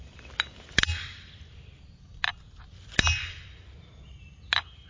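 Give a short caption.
A glass bottle struck with a knife on a stone to break its top off: a series of sharp, irregular clinks and knocks.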